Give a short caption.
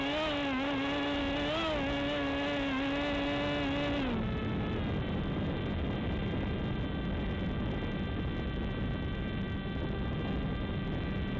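Electric motor and pusher propeller of a Multiplex Easystar RC plane heard from on board: a steady, loud whine with a buzzy stack of overtones over wind rush.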